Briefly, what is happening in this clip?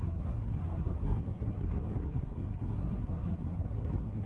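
Harley-Davidson Iron 883's air-cooled V-twin running steadily at cruising speed, a continuous low rumble mixed with wind rush over the handlebar-mounted camera.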